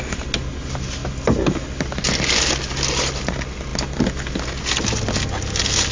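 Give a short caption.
Camcorder handling noise: irregular rustling, scraping and sharp clicks close to the microphone, over a steady low hum.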